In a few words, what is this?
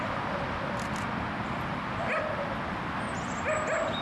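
dog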